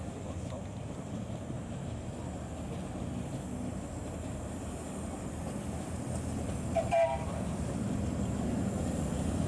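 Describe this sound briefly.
Small steam train approaching, its running noise of wheels on rail growing louder as it nears.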